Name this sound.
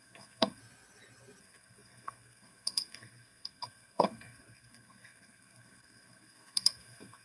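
keyboard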